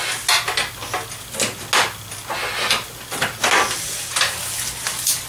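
Handling noise: scattered light clicks and rustles, about eight in all, as a cable is pulled from a tangle and fitted to a small plastic video doorbell, over a steady low hum.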